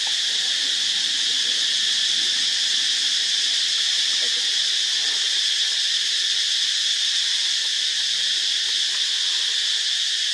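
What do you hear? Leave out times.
A steady chorus of insects: an even, high-pitched buzz that holds without a break.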